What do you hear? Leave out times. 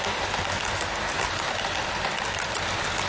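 HO scale model train running on KATO Unitrack sectional track: a steady rolling hiss with frequent sharp clicks throughout.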